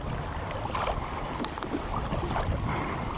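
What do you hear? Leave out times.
Ocean water sloshing and lapping irregularly against the hull of a Hobie Revo pedal kayak riding a swell.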